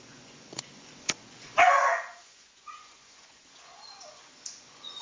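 A beagle barking once, loudly, about one and a half seconds in, after two sharp clicks; fainter sounds follow.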